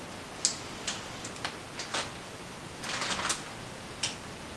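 Small plastic clicks and taps at irregular intervals, with a quick run of them about two and a half seconds in, as a Playmobil toy wheel's plastic rim and hubcap are handled and pressed into its rubber tyre.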